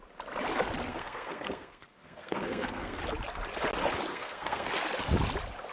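Sea water washing and sloshing around shoreline rocks close to the microphone, in two long surges, with a low thump about four and a half seconds in.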